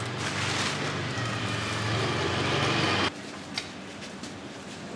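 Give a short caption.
A motor vehicle engine running close by on the street, a steady hum with a slowly falling whine, growing louder.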